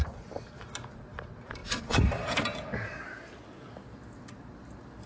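Metal tools clicking and knocking on the parking-brake shoe hold-down spring and pin of a drum brake, with one sharp metallic knock a little over one and a half seconds in and a lighter one just after.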